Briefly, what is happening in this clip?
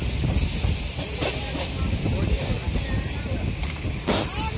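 Train running, heard from on board: a steady rumble of wheels on rail.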